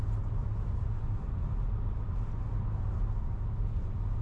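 Steady road noise inside a Toyota's cabin at highway speed: a low, even rumble of tyres and engine.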